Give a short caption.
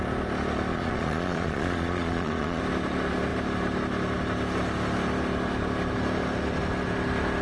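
ATV engine running steadily under way at cruising speed.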